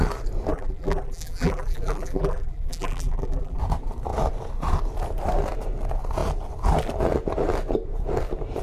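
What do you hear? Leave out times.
Powdery frozen ice being bitten and chewed close to a microphone: an unbroken run of crisp crunches.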